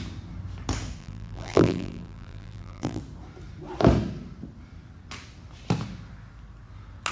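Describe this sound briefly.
Rubber bumper plates knocking and thudding as they are handled and slid onto a barbell sleeve: about seven separate knocks.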